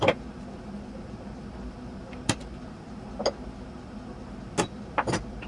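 Hammer striking a punch held on a block of O1 tool steel, punching the marked hole locations: about eight sharp taps at uneven intervals, with two quick ones near the end.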